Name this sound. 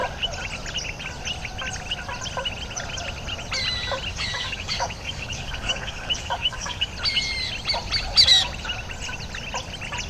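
animal chorus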